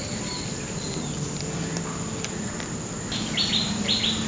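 Rural ambience: a steady high-pitched insect drone, with three short, quick bird chirps about three and a half seconds in.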